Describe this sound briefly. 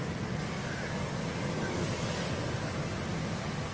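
Steady, dense din of a pachinko parlour: many machines running at once blend into an even roar.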